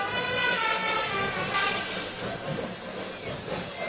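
A marching band playing in the street: held notes for about two seconds, giving way to a noisier mix about halfway through.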